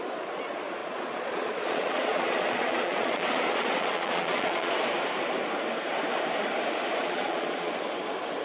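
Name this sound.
surf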